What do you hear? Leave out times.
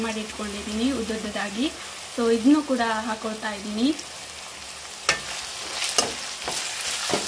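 Sliced onions frying in hot oil in a pan.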